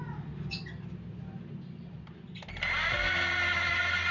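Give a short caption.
Cordless drill boring a hole through the centre of a small airgun charging valve.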